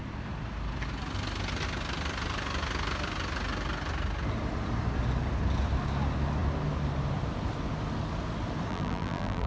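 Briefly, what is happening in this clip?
Street traffic: motor vehicle engines running with a steady low rumble.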